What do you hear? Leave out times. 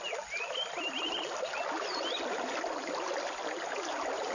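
Fast-flowing river current rushing and churning past the bank in a steady wash, with a few short high chirps over it.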